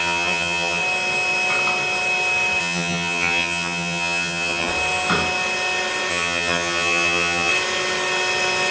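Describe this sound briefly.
Bee vacuum running steadily with a constant multi-tone whine, its hose sucking up bees from an opened ceiling cavity during a honey bee cutout.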